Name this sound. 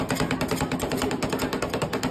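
metal spatulas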